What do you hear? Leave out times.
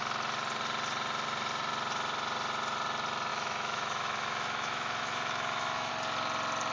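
Triplex plunger pump driven by an electric motor running steadily under test: a continuous, even mechanical drone with a hiss over it.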